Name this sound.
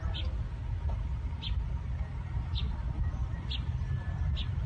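bird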